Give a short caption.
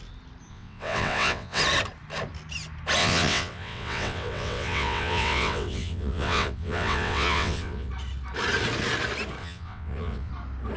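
Redcat Gen8 RC rock crawler working over rocks: its electric motor and geared drivetrain whining in short, irregular bursts as it is throttled on and off, with tyres and chassis scraping and knocking against stone.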